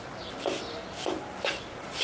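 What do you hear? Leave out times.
A wooden spatula scrapes and knocks against a nonstick kadai while stirring a thick mix of besan roasting in ghee.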